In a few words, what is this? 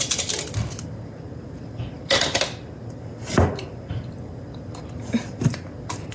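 sprinkle shaker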